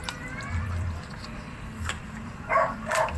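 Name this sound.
dog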